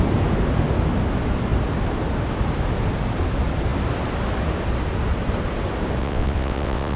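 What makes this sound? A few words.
ocean waves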